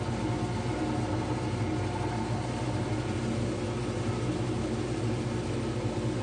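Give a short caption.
Wood lathe motor running steadily with an even hum, spinning a resin pen blank while it is wet-sanded with a hand-held abrasive pad.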